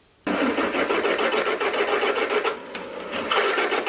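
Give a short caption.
A few light clicks.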